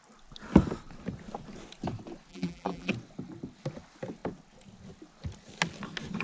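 Irregular clicks, knocks and rustles of a wooden-framed landing net holding a smallmouth bass being brought in and handled against a plastic kayak, with one sharper knock about half a second in.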